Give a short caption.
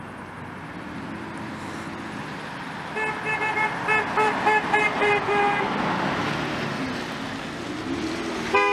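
A U-Haul box truck towing a car trailer approaches and goes by with its tyres and engine running. As it passes, its horn sounds a rapid string of short toots.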